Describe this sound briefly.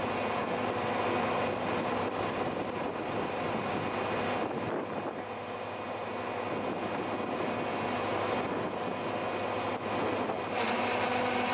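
PROTECHNIKA PBH-100 briquetting press running: a steady machine hum and whine with a rushing rustle as the hopper's stirring arm sweeps through wood chips and sawdust.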